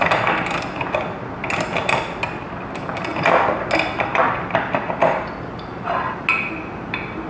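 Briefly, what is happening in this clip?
Steel ratchet and bolt extractor socket clicking and clinking against a bolt head as they are worked and pulled off.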